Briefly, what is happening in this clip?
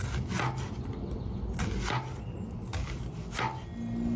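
Chef's knife cutting through an onion onto a bamboo cutting board.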